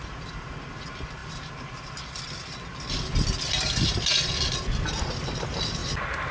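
Eggs clinking against each other and against the blackened pot as it is set down on a wood fire, a quick cluster of sharp clinks and knocks about three to four seconds in. Near the end a steady hiss takes over.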